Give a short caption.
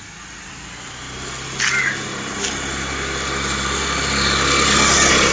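A motor vehicle passing by.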